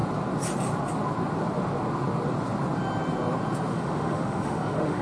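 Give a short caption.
Steady hum of a stopped Kintetsu Series 21 electric train's onboard equipment, heard inside its cab.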